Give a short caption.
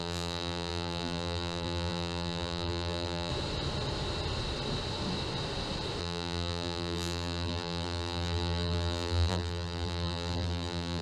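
City transit bus heard from inside while riding: steady engine and road noise, the engine pitch rising and falling as the bus speeds up and slows, over a steady high-pitched whine.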